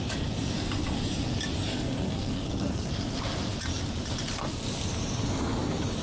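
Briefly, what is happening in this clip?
Eggs and diced vegetables sizzling on a flat-top griddle, with occasional clicks and scrapes of a metal spatula, over a steady low kitchen hum.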